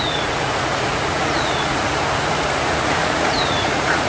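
Concrete pump running while concrete is fed through the hose into the wall forms, a steady rushing noise. Three short, high, falling chirps sound over it, about a second and a half to two seconds apart.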